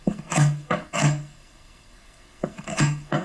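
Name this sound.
file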